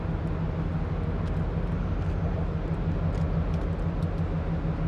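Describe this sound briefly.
Deep, steady drone of a cruise ship's diesel engines as it passes close below, with a rushing hiss over it.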